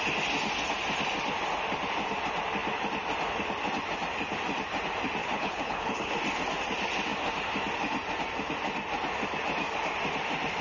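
Indian Railways passenger train coaches passing close at speed: a steady rush of wheels on rail with rapid clickety-clack, easing off near the end as the last coach goes by.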